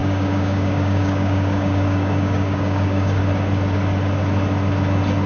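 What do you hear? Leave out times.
Steady low machine hum of a room appliance, with faint scattered clicks and smacks of chewing and handling food with the fingers.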